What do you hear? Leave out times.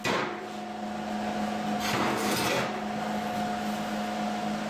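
MIG welder (ESAB Rebel 215ic) tack-welding thin 16-gauge stainless steel exhaust tubing with ER70S-6 wire.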